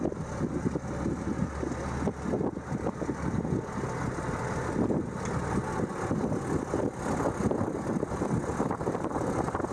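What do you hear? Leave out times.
John Deere 8640 tractor's 10.1 L six-cylinder diesel engine idling steadily.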